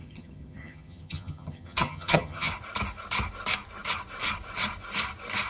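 Rhythmic rasping strokes, about three a second, beginning about one and a half seconds in: something being scraped back and forth against a rough or wooden surface in the kitchen.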